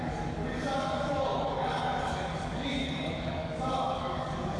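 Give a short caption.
Indistinct voices talking, echoing in a large gymnasium.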